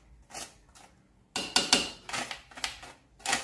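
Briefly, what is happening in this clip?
Plastic spoon scraping grated garlic off a stainless-steel flat grater.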